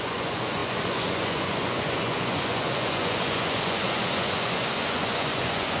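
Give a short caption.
Wind rustling through the leaves of willow trees.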